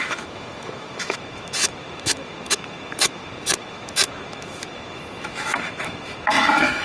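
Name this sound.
knife scraping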